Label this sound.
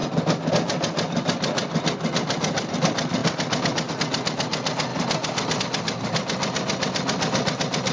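engine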